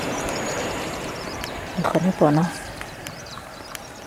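A voice says a few short syllables about two seconds in, over steady outdoor background noise.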